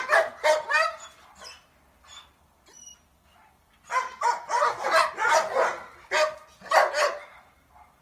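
Dogs barking in quick runs of short barks while trying to get the dog next door to play: one run at the start, a longer one from about four to seven seconds in, and a short burst near the end.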